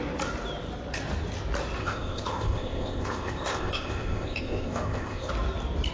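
Crossminton rackets striking speeders: a run of sharp, irregularly spaced hits, some louder and some fainter, over low background voices.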